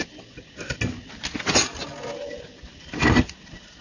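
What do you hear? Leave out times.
Steel ruler clinking and knocking against a thin galvanized square steel tube as it is laid out and shifted for marking: several sharp metallic knocks with quieter clicks and scrapes between.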